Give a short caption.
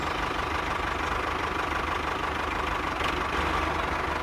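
Tractor engine running steadily.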